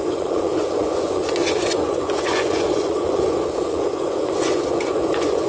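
Eating sounds: a utensil scraping and clicking in a food container and chewing, a few short scrapes spread through, over a steady hiss in the car's cabin.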